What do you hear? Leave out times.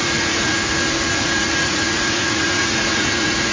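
McIntyre M20 can and metal baler running, its hydraulic drive making a steady high tone over a continuous noise.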